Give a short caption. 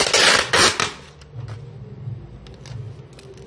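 Packing material being handled: a few light clicks.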